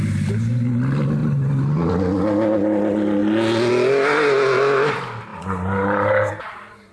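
Rally car engine pulling hard through a water ford, rising steadily in pitch with water spraying up around the car. It drops off, comes back briefly on the throttle, then fades away.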